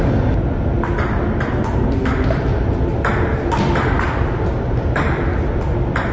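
Table-tennis rally: a celluloid-type ping-pong ball clicking off paddles and the table top, a sharp click roughly every half-second to second, each ringing briefly in a large hard-walled hall.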